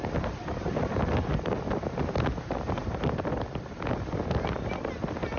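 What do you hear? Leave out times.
Wind blasting the microphone over the steady running of a small motorboat under way across choppy water, with frequent short slaps and splashes of water against the hull.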